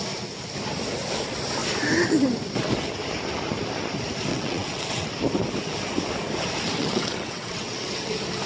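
Wind buffeting the microphone over the steady rush and splash of water along the bow of a sailing catamaran under way. There is a brief faint vocal sound about two seconds in.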